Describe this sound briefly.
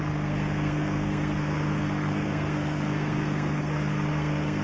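Steady electrical hum of several low tones over constant hiss: the background noise of an old mid-1980s video recording. No other sound comes through.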